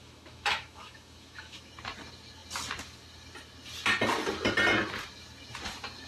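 Kitchen clatter of dishes, utensils and a frying pan being handled: a few light clinks and knocks, then a louder run of clattering a little past halfway.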